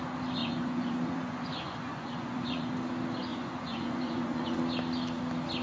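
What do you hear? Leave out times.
Small songbirds chirping.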